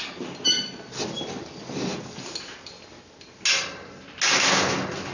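Hollow plastic ball-pit balls clattering and rattling as they spill from a tipped cardboard box, in two loud rushes near the end, with a short high squeak about half a second in.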